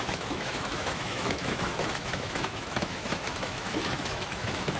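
Hailstones pelting cars in an intense hailstorm: a dense, unbroken clatter of hits on car bodies and windshields.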